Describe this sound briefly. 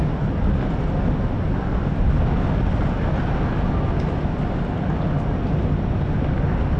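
Steady rumble of city street traffic, with some wind noise on the microphone.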